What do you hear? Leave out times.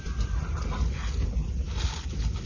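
Hands handling raw whole fish on a foil-lined baking tray: aluminium foil crinkling and crackling in short, irregular bursts, with soft rustles and clicks as the fish are pressed onto onion slices, over a steady low rumble.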